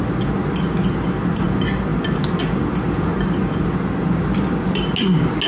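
Metal fork clinking and scraping against a ceramic bowl while eating, in scattered light clicks, with a brief louder sound about five and a half seconds in.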